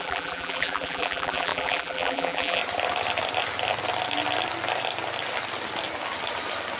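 Steady rushing water with scattered small clicks and taps.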